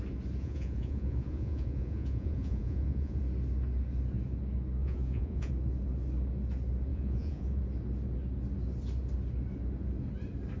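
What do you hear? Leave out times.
A train running with a steady low rumble, with scattered light clicks and rattles over it.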